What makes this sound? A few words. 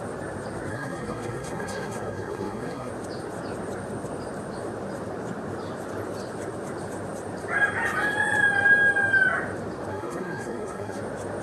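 rooster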